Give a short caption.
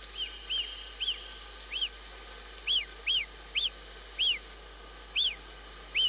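Wildlife recording played back from a cassette tape.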